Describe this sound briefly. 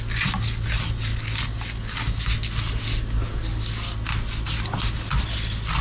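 Chef's knife sawing back and forth through a thick, tough slab of raw shovelnose shark meat on a wooden cutting board, in many short scraping strokes with a few dull knocks.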